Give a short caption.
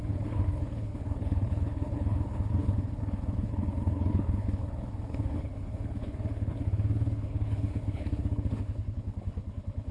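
Yamaha TW200's single-cylinder four-stroke engine running steadily as the motorcycle rides a dirt trail.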